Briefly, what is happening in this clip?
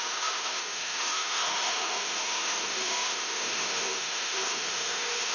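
Handheld electric belt file sanding the bare steel of a car's door sill: a steady motor whine under a continuous abrasive rasp.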